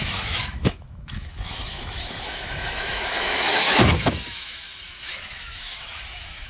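Electric RC basher truck driving fast: steady motor and tyre noise that builds to a loud rush as it charges past close about three and a half seconds in. There is a sharp knock about half a second in.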